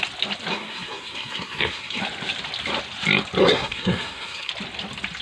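A pig grunts twice, a little over three seconds in. Under it is the wet rubbing and scrubbing of soapy lather being worked into its hide by hand.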